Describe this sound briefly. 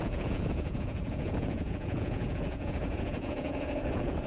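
Narrow-gauge 0-4-2 saddle-tank steam locomotive running along the line, heard from its footplate: a steady rumble of wheels on rail and working motion.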